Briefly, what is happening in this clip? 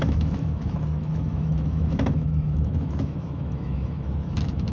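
Cabin noise inside a Mercedes-Benz Intouro coach on the move: steady engine hum and road noise, with several sharp knocks and rattles from the body and fittings.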